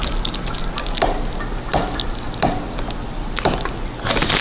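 Four single clicks, a little under a second apart, from the adjustment turret on an air rifle's tube sight being turned step by step, then a short rustle of handling near the end.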